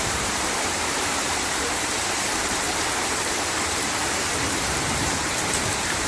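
Heavy rain pouring steadily onto a road, a constant even hiss of rain striking wet asphalt and water.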